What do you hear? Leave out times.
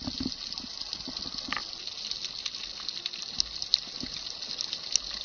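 Underwater ambience heard through a diving camera's housing.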